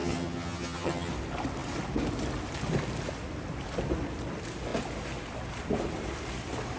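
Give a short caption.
A swimmer's front-crawl strokes and kicks splashing in pool water.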